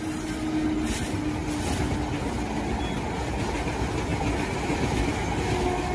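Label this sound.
train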